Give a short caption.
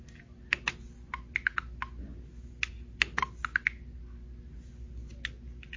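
Plastic buttons on a LEGO Spike Prime hub clicking as they are pressed, some single and some in short quick runs, over a faint steady hum.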